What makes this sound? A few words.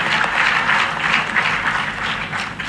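applause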